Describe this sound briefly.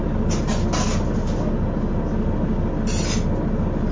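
Dublin Bus GT 23 double-decker heard from inside on the move.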